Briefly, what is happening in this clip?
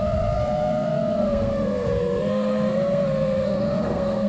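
Electric motors and propellers of an RC chase aircraft whining in flight, the pitch wavering gently up and down with throttle, over a rough low rumble of wind and prop wash.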